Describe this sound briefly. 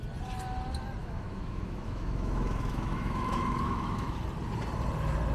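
A motor vehicle passing close by on the street.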